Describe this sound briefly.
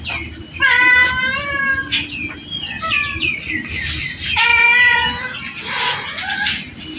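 Domestic cats meowing.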